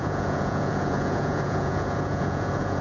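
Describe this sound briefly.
ICP Savannah ultralight's piston engine and propeller running steadily in flight, a loud, even drone heard from inside the cockpit.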